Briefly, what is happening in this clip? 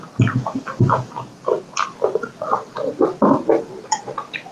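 A person chewing and biting Isan sausage with fresh ginger close to the microphone: irregular short crunching clicks.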